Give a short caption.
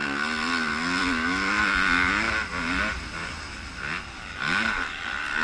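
Yamaha YZ250F single-cylinder four-stroke motocross engine racing, heard close up from on the bike: the engine note swells and drops back several times as the throttle is opened and shut, its pitch wavering up and down.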